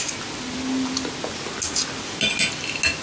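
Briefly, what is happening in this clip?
Knife and fork clicking and scraping against a plate as a piece of fried pork is cut, in scattered light clinks.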